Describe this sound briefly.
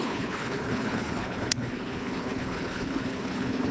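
Outboard motor of a fishing boat running steadily out on the river, a continuous engine drone.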